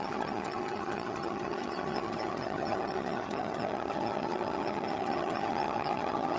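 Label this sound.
model boat motor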